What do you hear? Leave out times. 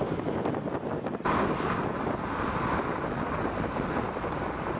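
Car driving along a country road, heard from inside the cabin: a steady engine hum with road and wind noise.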